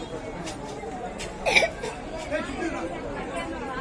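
People's voices chattering in a busy street. One short, loud burst cuts through just under two seconds in.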